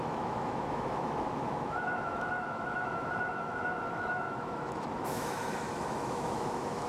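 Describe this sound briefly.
Nagoya Municipal Subway 3000-series train departing an underground platform.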